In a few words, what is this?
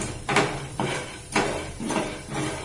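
spoon stirring pan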